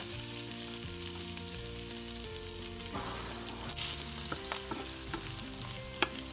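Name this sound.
frying food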